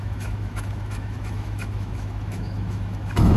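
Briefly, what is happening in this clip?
Workshop knocks over a steady low hum.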